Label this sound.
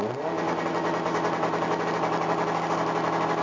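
rally car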